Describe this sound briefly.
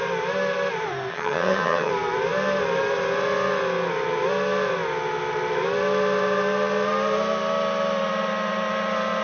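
5-inch FPV freestyle quadcopter's brushless motors and propellers whining, the pitch constantly rising and falling as the throttle is worked through turns and climbs.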